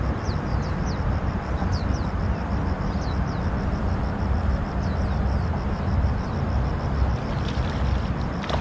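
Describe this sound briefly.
Riverside dawn ambience: a steady low rumble under a high, evenly pulsing insect trill.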